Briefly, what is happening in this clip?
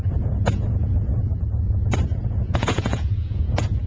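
Military rifle fire.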